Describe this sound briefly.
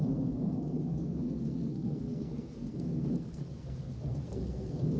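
Thunderstorm: heavy rain with a continuous low rumble of thunder that swells and eases.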